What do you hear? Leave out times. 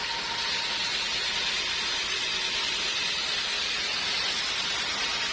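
Band sawmill running, its blade sawing lengthwise through a teak log: a steady, unbroken sawing noise with a constant thin whine over it.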